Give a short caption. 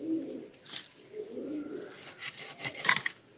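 Scales being scraped off a foli (bronze featherback) fish against an upright blade in about five short sharp strokes.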